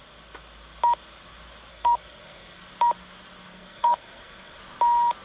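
Radio time signal: five short, high, steady beeps exactly a second apart, then a longer sixth beep, marking the full hour before a news bulletin.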